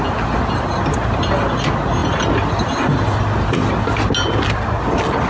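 Scattered light clicks and knocks as the deck belt is worked off the Scag TigerCat II mower deck's pulleys and idler tensioner, the loudest a little before three and a half seconds in, over a steady low hum.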